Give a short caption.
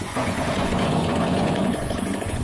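Small single-cylinder overhead-valve engine, running with its valve cover off and the rocker arms exposed.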